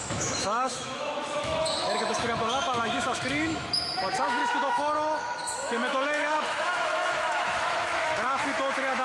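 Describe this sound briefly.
Basketball bouncing on a hardwood gym floor, dribbled repeatedly, with players' voices on court and short high squeaks from shoes on the floor.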